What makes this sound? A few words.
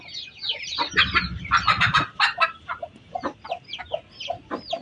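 chicken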